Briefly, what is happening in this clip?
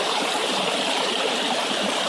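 Water rushing steadily down a metal sluice box, washing gravel over the riffles.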